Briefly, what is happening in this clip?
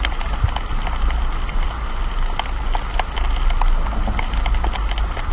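Underwater ambience over a shallow rocky seabed, heard through an action camera's waterproof housing: a steady fine crackle of tiny clicks over a low rumble, with a few low thumps.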